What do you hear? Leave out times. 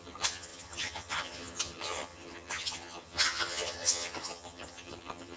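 Close-miked eating of fried chicken wings: biting and chewing, with a dense, irregular run of crunches and wet mouth clicks.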